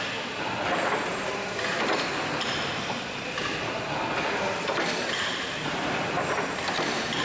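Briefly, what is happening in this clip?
Hathorn Davey steam pumping engine running: a steady mechanical clatter from its moving rods and valve gear, with repeated clicks and knocks.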